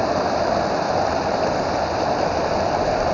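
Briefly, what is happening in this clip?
Mountain creek rushing and splashing down a rocky cascade, a steady noise of water.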